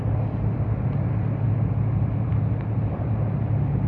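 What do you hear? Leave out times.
Approaching Norfolk Southern freight train's diesel locomotives with a steady low rumble.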